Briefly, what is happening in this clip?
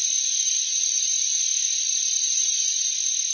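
Insects trilling in grassland: a steady high-pitched trill.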